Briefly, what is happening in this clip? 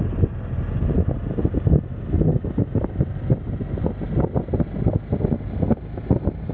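Wind buffeting the microphone of a motorcycle riding at highway speed: a choppy, fluttering rush of low noise.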